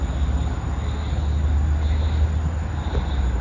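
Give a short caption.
Evening outdoor ambience.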